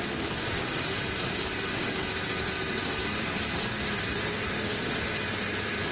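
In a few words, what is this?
dirt bike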